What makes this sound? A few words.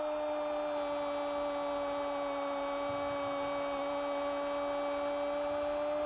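commentator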